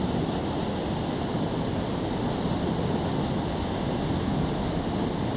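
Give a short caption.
Water rushing steadily over a concrete dam spillway into the river below.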